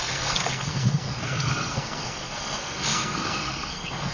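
Elephants rumbling low, strongest in the first two seconds, with a short hiss about three seconds in.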